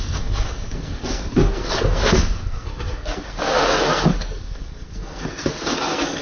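Long cardboard shipping box being opened by hand: several sharp knocks and cardboard flaps pulled open, with loud scraping and rustling about three and a half seconds in as the carton is handled, and a cardboard tube starting to slide out of it near the end.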